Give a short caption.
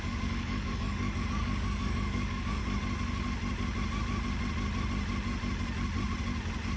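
Honda CBF600's inline-four engine idling steadily, run for a combustion leak test of its cooling system, which has shown the head gasket blown.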